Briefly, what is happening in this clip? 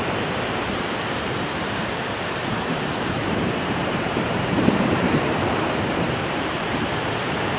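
Steady rushing noise of wind buffeting an airborne kite camera's microphone, mixed with the wash of breaking surf below.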